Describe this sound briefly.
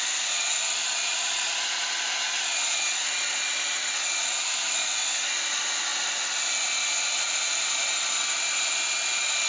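Red handheld hair dryer blowing steadily.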